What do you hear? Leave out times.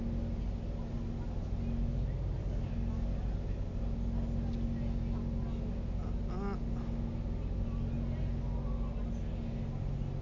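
A steady low hum throughout, with a few faint rustles of book pages being leafed through while a passage is searched for.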